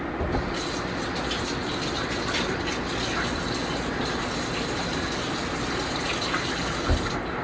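Water running from a kitchen tap into a sink: a steady rush that starts about half a second in and stops near the end.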